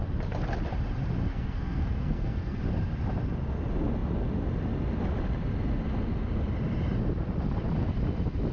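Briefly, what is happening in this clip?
Steady low rush of wind and road noise from a motorcycle riding through traffic.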